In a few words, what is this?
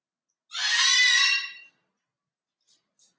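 parrot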